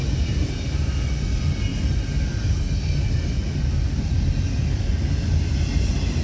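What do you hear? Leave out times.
Double-stack container freight train rolling past close by: a steady, loud rumble of steel wheels on the rails under the loaded well cars.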